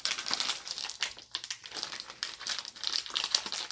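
A silver plastic-foil groundbait bag being pulled open by hand, crinkling and crackling irregularly, with a sharper crackle near the end.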